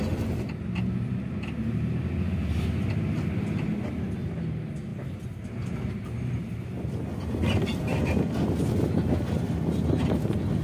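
Inside a moving passenger bus: steady engine drone and road rumble at speed, with scattered rattles. It gets louder from about seven seconds in.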